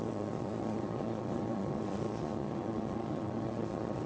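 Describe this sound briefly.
A steady mechanical hum made of several fixed, unchanging tones, running evenly with no breaks or rhythm.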